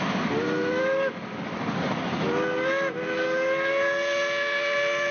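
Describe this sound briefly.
Steam locomotive whistles blowing long, nearly continuous blasts of several tones at once, broken by short gaps with slight pitch bends.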